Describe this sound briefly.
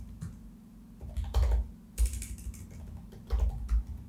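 Typing on a computer keyboard: irregular keystrokes in short runs.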